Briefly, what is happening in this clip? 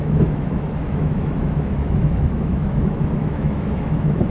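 Steady wind and road noise while riding a bicycle, with a low rumble.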